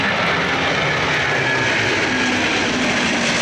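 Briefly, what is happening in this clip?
Jet engines of a twin-engine Airbus widebody airliner climbing out after takeoff: a loud, steady roar whose pitch slides down as it passes overhead.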